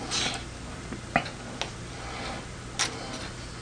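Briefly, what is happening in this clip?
Metal fork clinking and scraping against a tray while scooping meat into a flour tortilla, in irregular short clicks and scrapes.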